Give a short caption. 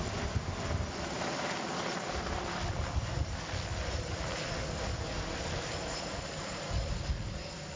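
UH-60J rescue helicopter's twin turboshaft engines and main rotor running loud as it lifts off from the grass and flies away.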